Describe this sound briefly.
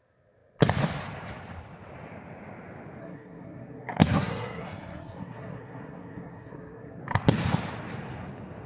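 Aerial firework shells bursting.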